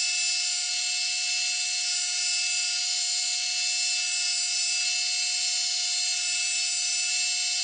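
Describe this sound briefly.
Belt grinder running with a steady whine and hiss, while a 52100 carbon steel knife blade is ground against the abrasive belt in repeated passes.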